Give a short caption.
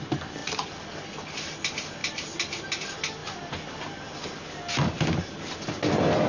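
Scattered clicks and knocks of small craft items being handled and set down on a table.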